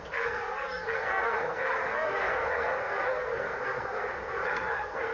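A pack of basset bleu de Gascogne hounds giving tongue together as they run a scent line, many voices baying and overlapping without a break.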